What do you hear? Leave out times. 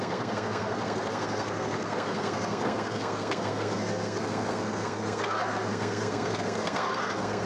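Bandit Beast 2680T horizontal grinder running, its CAT C15 diesel engine and machinery making a loud, steady mechanical noise with a constant low hum underneath that does not change throughout.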